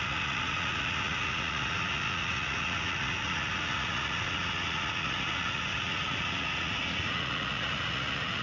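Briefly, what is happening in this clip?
Engine and propeller of a single-engine light aircraft droning steadily in flight.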